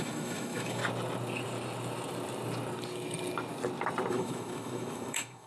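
Drill press running with a faint steady hum as its twist bit bores into pine blocks. A few light knocks come near the end, then a sharp click, and the sound cuts off.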